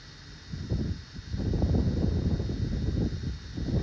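Wind buffeting the microphone: a gusty, uneven low rumble that picks up about a second in.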